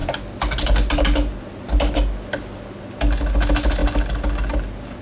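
Computer keyboard being typed on in quick runs of key clicks, with a short pause about halfway through.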